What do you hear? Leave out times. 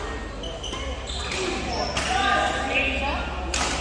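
Voices talking and calling in a large, echoing sports hall, with a few sharp knocks.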